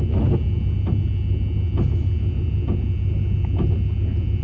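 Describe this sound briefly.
Steady low rumble of the work van's idling engine, with faint small clicks from a key and brass lock cylinder being handled.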